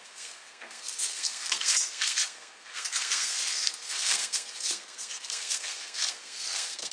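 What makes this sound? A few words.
insulation sheet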